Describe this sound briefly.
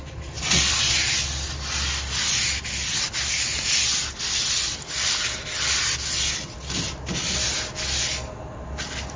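Paper towel rubbed back and forth over the hot, oiled smooth side of a cast iron griddle, a scratchy rubbing in many short strokes.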